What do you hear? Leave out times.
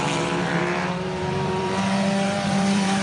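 Race car engines running hard as cars lap an oval track, the pitch climbing and dropping as they accelerate and pass.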